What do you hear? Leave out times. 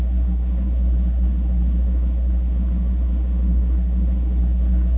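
Steady electrical mains hum, a low buzz with its overtones that never changes. No game sounds come through it.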